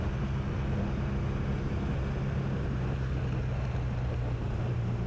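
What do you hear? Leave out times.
Motorcycle engine heard from the rider's seat while riding, its pitch rising and falling with throttle and gear changes, under a steady rush of wind noise.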